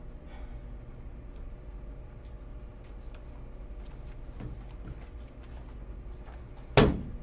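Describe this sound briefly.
A steady low rumble with faint scattered clicks.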